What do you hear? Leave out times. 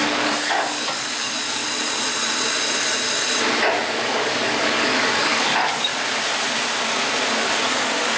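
Aquamaster RI-5400 rotary indexing parts washer running: a steady hiss of its wash spray and air jets on aluminum brake master cylinders.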